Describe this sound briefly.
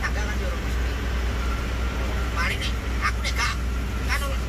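Steady low road and engine rumble inside an Isuzu Panther's cabin as it drives at speed, with men talking over it.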